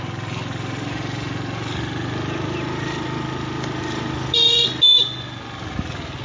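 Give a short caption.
Motor vehicle engine running steadily while driving.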